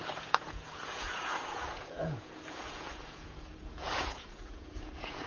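Rustling and handling noises from a person moving about in snow and working with camping gear and fabric. The noises come in a few short bursts, with several sharp clicks.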